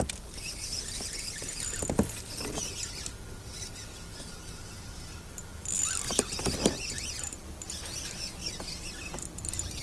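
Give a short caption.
Spinning reel being cranked as a crankbait is retrieved, with a few sharp knocks against the kayak and a steady low rumble underneath.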